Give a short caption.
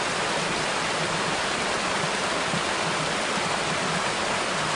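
Fast-flowing forest creek: a steady, dense rush of running water with no pauses or changes.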